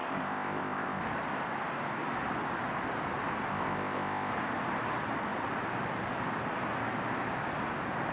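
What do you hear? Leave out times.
Military helicopters flying past at a distance: a steady rumble of rotor and engine noise.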